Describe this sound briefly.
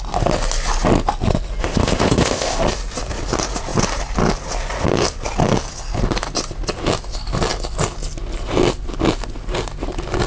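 Close-up biting and chewing of crunchy purple powdered ice: a continuous run of irregular, sharp crunches as mouthfuls of ice are broken between the teeth.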